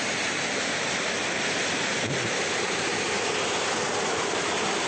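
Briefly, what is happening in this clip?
Rushing water of a forest stream, a steady hiss that grows gradually louder.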